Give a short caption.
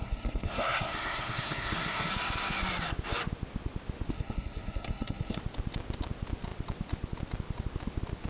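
Cordless drill driving wood screws to fix plastic mounting clasps to a wooden door frame.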